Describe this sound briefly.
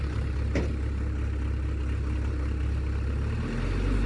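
Mecalac 12MX wheeled excavator's diesel engine running steadily.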